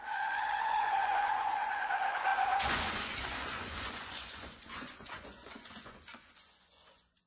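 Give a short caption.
Car engine revving hard.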